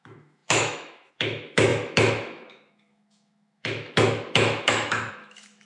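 Hammer blows on the fan shaft of a John Deere Model B tractor engine, driving the shaft forward toward the radiator. Two quick runs of about five strikes each, a little over a second apart, each strike ringing briefly on the metal.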